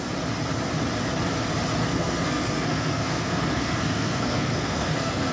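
Steady rush of air and low rumble from a running pulse furnace and its blower.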